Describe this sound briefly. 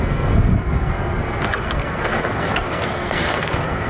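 Kintetsu 1233 series electric train standing at a station stop, its onboard equipment giving a steady low hum.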